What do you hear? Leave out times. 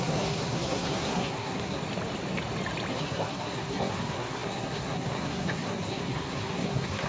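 Steady rushing, water-like noise over a koi pond, with scattered faint small splashes as koi break the surface.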